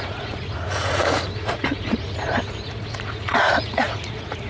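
Eating sounds: two short mouth noises while chewing, with several sharp clicks of a metal spoon and tongs, and birds chirping faintly.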